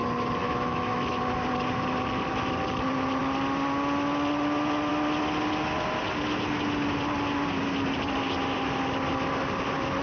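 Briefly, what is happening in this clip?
Sport motorcycle engine running under way at steady cruising revs, with wind noise.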